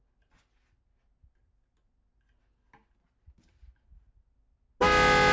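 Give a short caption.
A pair of 12 V snail car horns, fed from clip leads, sounding together in a loud, steady blare of many tones.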